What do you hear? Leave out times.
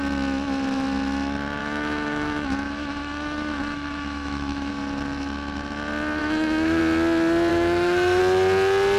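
Onboard sound of a 600 cc Supersport racing motorcycle engine running hard at high revs. The pitch climbs through the gears with a few quick upshift steps.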